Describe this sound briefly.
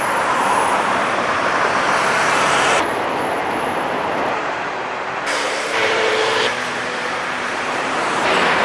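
Road traffic: cars, vans and trucks passing in a steady rush of engine and tyre noise.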